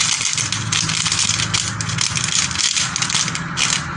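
Plastic seasoning sachet of Magic Sarap crinkling and crackling as it is handled and its contents shaken out over raw chicken. A low steady hum runs underneath.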